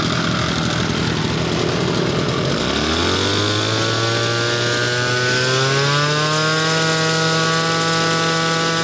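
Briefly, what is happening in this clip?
Kioritz (Echo) SRM2501D two-stroke brush-cutter engine idling.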